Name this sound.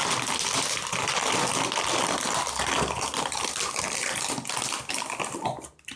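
chip bag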